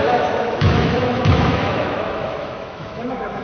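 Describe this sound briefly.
A basketball bounced a few times, slowly, on a wooden gym floor as a player dribbles at the free-throw line before his shot. Voices call out in a large, echoing hall.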